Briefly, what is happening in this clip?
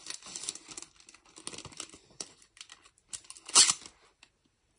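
Foil Pokémon booster-pack wrappers and clear plastic resealable bags rustling and crinkling as they are handled, in irregular bursts.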